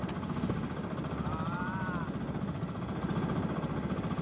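Small outrigger fishing boat's engine running steadily under way, a loud, rapid, even chugging. A brief vocal sound about two seconds in.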